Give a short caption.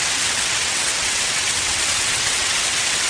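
Steady rushing water of a waterfall.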